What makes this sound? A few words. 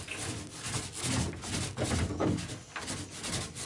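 sander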